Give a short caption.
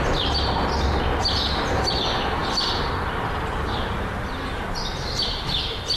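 Small songbirds chirping busily outdoors in quick repeated notes over steady background noise.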